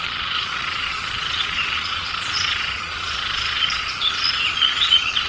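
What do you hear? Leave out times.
A chorus of swamp frogs calling: a steady, dense layer of calls underneath.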